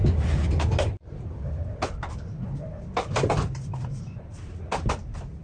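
Metal drywall knife scraping and clicking against a tray of joint compound and spreading it on drywall, in short separate strokes. A low hum cuts off abruptly about a second in.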